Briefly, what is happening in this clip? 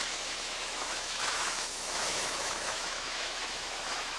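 Rushing hiss of skiing downhill.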